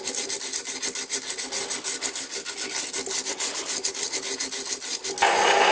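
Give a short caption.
120-grit sandpaper held by hand against a metal workpiece turning in a lathe, polishing out damage.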